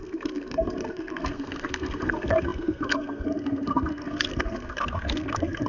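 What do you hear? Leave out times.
Underwater water noise heard through a submerged action camera's housing.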